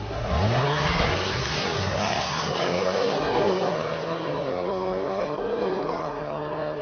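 Two cars, a Range Rover SUV and a sports coupe, accelerating hard from a standing start in a drag race. The engine note climbs and drops twice, about three and a half and six seconds in, as they change up through the gears.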